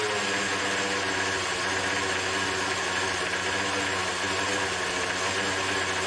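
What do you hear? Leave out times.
Small two-stroke Poulan Pro leaf-blower engine running on nitromethane RC car fuel.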